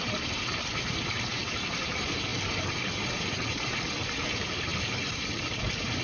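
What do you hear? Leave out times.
Coin-operated TurboDrum top-loading washing machine running, a steady hiss.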